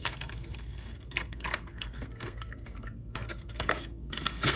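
Paper banknotes rustling as a stack of cash is handled, mixed with the crackle and light clicks of binder pages and plastic envelope pockets being flipped. A louder flurry of rustling comes near the end.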